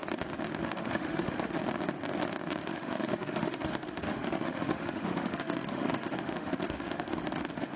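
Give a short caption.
Fireworks display: a dense, unbroken barrage of aerial shell bursts and crackling, the bangs coming too fast to count and the level never dropping.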